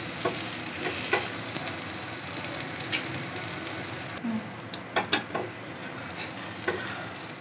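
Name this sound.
frying food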